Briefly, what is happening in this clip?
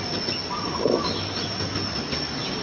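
Forest insect chorus: a steady high-pitched insect trill with fine rapid clicking.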